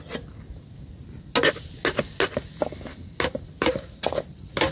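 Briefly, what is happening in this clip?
A metal ladle stirring a pot of cooked greens, clinking and scraping against the metal pot in irregular sharp knocks.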